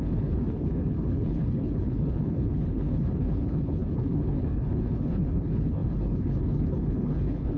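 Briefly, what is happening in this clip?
Steady low roar inside the cabin of an Airbus A320-232 in the climb: its IAE V2500 turbofan engines and the airflow over the fuselage.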